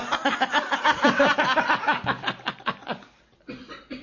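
Men laughing together, loud at first and trailing off about three seconds in.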